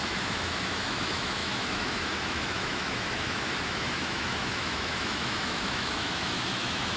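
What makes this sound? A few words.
waterfall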